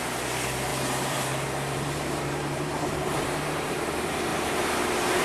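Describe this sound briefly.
Car driving slowly on town streets, heard from inside the cabin: a steady mix of engine and tyre noise with a few short knocks.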